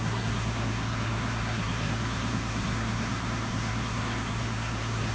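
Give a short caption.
Simplicity Legacy garden tractor engine running steadily at a constant speed, heard close up from the driver's seat.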